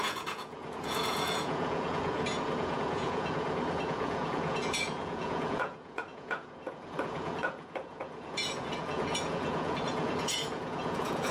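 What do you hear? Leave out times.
Wood lathe turning a wooden cylinder while a long-handled turning tool scrapes and cuts the spinning blank.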